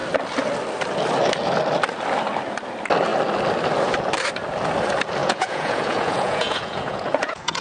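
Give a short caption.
Skateboard wheels rolling over concrete and asphalt, broken by many sharp clacks and knocks as the board pops, hits ledges and curbs, and lands.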